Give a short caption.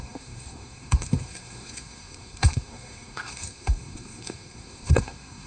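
Knife chopping raw chicken wings on a wooden board.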